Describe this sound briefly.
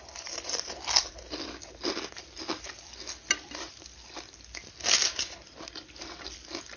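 Close-miked eating: a person chewing.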